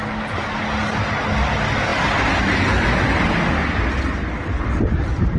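A car passing along the street: its tyre and engine noise swells to a peak about halfway through, then fades away.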